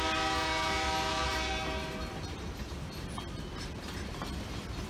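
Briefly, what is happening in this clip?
Locomotive horn sounding five blasts, long and short in turn, with a train of covered hopper cars rolling past, its wheels rumbling and clicking over the rail joints.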